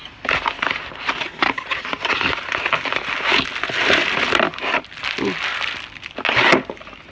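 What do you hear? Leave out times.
Packaging crinkling and rustling as a camera gimbal is unboxed, with a few sharp clicks and knocks.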